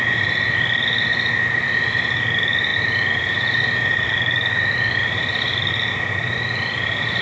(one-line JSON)
{"title": "Waters Edge - Swamp Sounds", "date": "2022-05-13 21:30:00", "description": "After a few days of rain the swamp has become rather noisy. There's also some other neighborhood sounds like barking dogs, passing traffic, and maybe some neighbors talking in the distance", "latitude": "45.18", "longitude": "-93.00", "altitude": "278", "timezone": "America/Chicago"}